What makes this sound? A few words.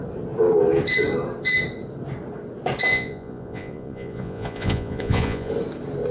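handling noise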